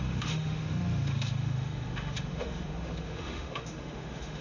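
Metal tongs clicking sharply against a metal pan and marrow bones as the bones are turned, a dozen or so irregular clicks over a steady low rumble.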